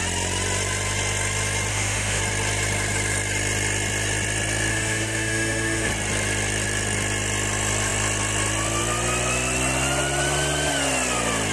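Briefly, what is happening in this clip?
Motorcycle engine running on its stand with the rear wheel turning a home-made fan blade.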